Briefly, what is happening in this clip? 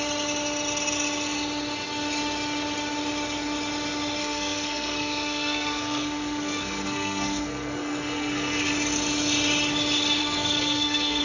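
CNC router spindle running with a steady high whine while the bit cuts wood.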